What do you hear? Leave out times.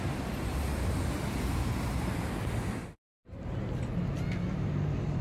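City street ambience: a steady rumble of passing road traffic.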